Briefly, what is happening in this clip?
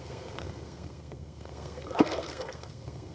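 Light water splashing beside a kayak as a caught bass is released over the side, with small knocks and clicks of gear on the hull.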